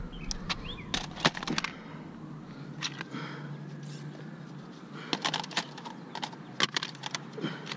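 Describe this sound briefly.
Handling of an old laptop: scattered sharp clicks, taps and knocks of its plastic casing and panels being worked by hand and set against concrete and a motorcycle.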